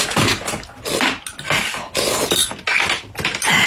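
People eating at a table, slurping and sipping thick corn soup and noodles in a quick run of short slurps, with clinks of cutlery and dishes.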